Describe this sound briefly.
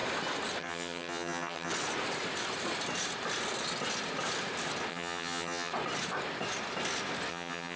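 Freight train wagons rolling steadily past, a continuous rumble of wheels on rail with repeated clicks of the wheelsets crossing rail joints.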